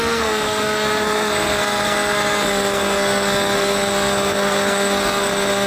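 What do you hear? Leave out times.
A Turnigy L2210-1400 brushless outrunner motor turning an Airscrew 6x4 propeller on a Dynam Hawk Sky RC plane, heard from a camera on board: a steady whine with wind rush.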